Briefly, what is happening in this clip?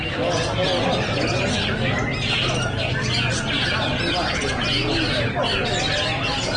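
Long-tailed shrike (cendet) singing a continuous, varied stream of harsh squawks and short chirps, with other birds and people talking in the background.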